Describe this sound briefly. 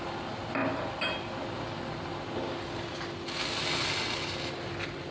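Water poured from a jug into a pan of simmering chicken and pea curry.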